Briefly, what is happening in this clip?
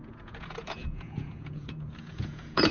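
Metal fish lip grippers and scale clinking and rattling as they are handled.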